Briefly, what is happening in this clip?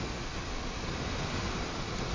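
Wind rushing over the microphone of a riding motorcycle at road speed, with the Triumph Speed Triple 1200 RS's three-cylinder engine running underneath.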